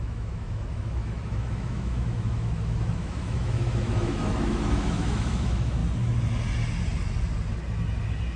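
A vehicle going by: a swell of engine and road noise that builds for about two seconds, peaks midway and fades over the next two, over a steady low rumble.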